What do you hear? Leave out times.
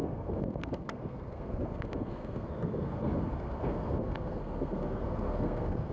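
Class 121 first-generation diesel railcar running and moving along a station platform: a steady low diesel rumble with scattered sharp clicks.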